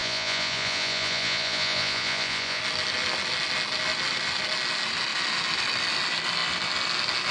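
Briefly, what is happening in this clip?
Homemade gear-type oil pump running with a steady high whine, sucking engine oil out through a thin 5 mm copper probe down the dipstick tube.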